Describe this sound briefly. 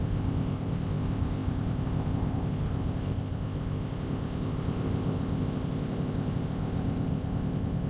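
Helicopter in steady flight, heard from inside the cabin: a loud, unchanging drone of the engine and rotor with a strong low hum.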